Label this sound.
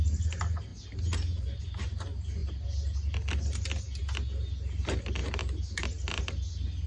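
tape measure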